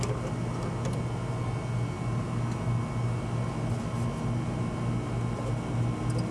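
Steady low machine hum with a slight regular pulsing, a few faint clicks over it, and a faint higher tone rising gently near the end.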